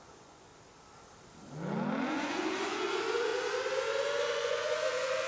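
Federal Signal Thunderbolt 1000AT outdoor warning siren starting up for a full-alert steady tone: about two seconds in it winds up with a rising wail of two close tones, still climbing at the end. The rotator is broken, so the horn stays pointed one way and the level holds steady instead of rising and falling.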